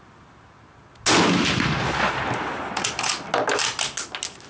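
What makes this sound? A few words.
rifle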